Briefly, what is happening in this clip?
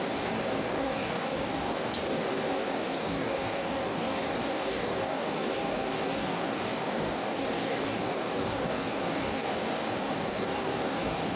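Doosan PUMA TT1800SY twin-spindle, twin-turret CNC turning center running while machining: a steady mechanical hum with several steady tones, and a couple of faint ticks.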